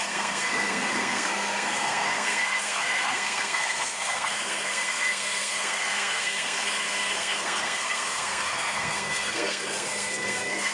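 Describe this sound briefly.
Handheld electric blower running with a steady whine and rushing air, blowing water out of a freshly washed car engine bay.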